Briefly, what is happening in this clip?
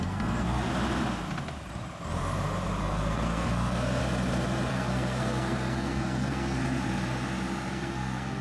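JCB 3DX backhoe loader's diesel engine running under working load as the machine drives and pushes soil with its front bucket, the engine note stepping up and down as it works.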